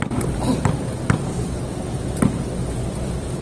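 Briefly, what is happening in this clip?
Basketball bouncing on a concrete court: about five sharp, irregularly spaced bounces.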